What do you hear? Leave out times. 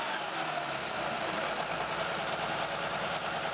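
Turbocharged diesel pulling tractors running hard under load while pulling a weight sled.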